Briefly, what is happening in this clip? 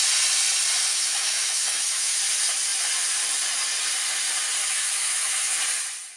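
Plasma cutter cutting sheet steel.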